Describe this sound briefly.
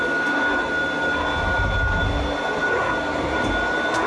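A small motor running with a steady high whine over a rushing hiss.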